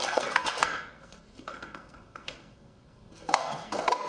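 Plastic Speed Stacks sport-stacking cups being stacked and down-stacked at speed on a stacking mat: quick runs of plastic clacking and clattering. A dense burst in the first second, a quieter stretch with a few taps, then a second burst of clatter about three and a half seconds in.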